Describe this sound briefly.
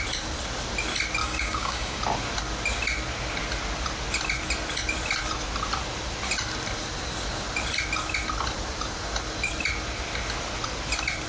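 Felt-tip marker squeaking on a whiteboard in short irregular runs of high squeaks as it draws, over a steady low hum.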